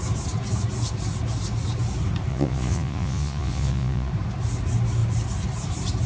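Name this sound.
cloth rubbing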